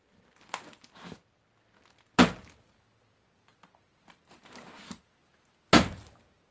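Emerson Super CQC-7 folding knife stabbed hard into a cardboard box twice, each a sharp thud, about three and a half seconds apart. Between the stabs there is softer crackling and scraping of cardboard as the blade is pulled back out.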